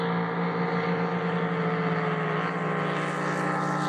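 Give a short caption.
Racing drag boat's engine running loud and steady at speed on a setup run down the course.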